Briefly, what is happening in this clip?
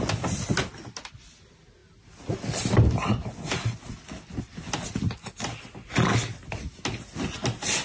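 Jack Russell terrier digging and burrowing into a blanket in a fabric dog bed: irregular scratching and rustling of cloth with soft thumps.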